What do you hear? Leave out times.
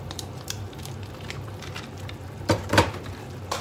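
Blocks of Japanese curry roux being snapped apart by hand over a pot of simmering stock.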